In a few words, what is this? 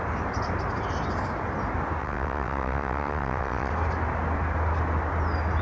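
songbird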